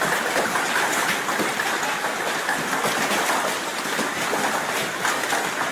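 Heavy hail pelting a trampoline mat and plastic tarps: a loud, dense, steady clatter of countless small impacts.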